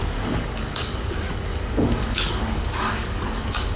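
Close-miked chewing and biting of food, wet mouth sounds broken by four or five sharp, crunchy crackles, over a low steady hum.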